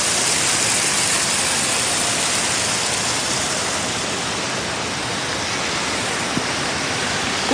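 A steady, even rushing hiss that slowly grows a little quieter.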